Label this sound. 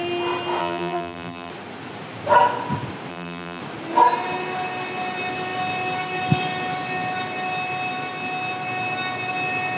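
humming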